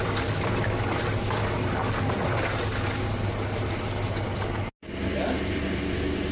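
Tap water pours into a basin of soaked yellow split pulses while a hand swishes them through the water, over a steady low hum. The water sound cuts off abruptly about five seconds in, leaving only the hum.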